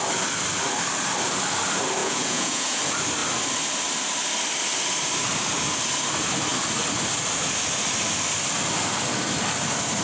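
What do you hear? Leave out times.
STARQ AWP 2.4 2400 W electric pressure washer running, its high-pressure water jet hissing as it sprays against a car's body, windows and wheel, with a steady motor hum under the spray.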